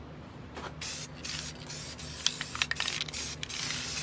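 Aerosol spray-paint can hissing in a run of short bursts with brief breaks, starting about a second in.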